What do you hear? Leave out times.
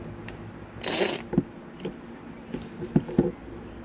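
Scattered light clicks and knocks of a cordless drill and driver bit being handled and fitted onto a two-stroke snowmobile engine's oil pump.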